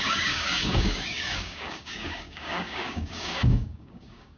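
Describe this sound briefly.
A large black flight case being shoved and tilted by hand on top of the case beneath it, scraping and rubbing case against case.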